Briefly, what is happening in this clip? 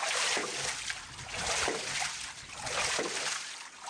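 Papa Pump hydraulic ram pump beating evenly.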